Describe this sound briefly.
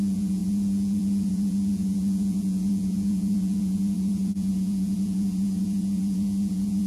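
Steady, loud machine hum with a low drone, typical of a paint booth's ventilation fans running.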